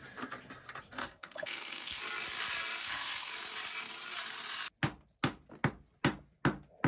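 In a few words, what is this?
angle grinder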